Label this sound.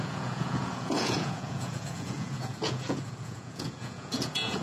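vehicle engine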